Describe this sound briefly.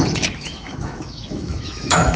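Goats bleating.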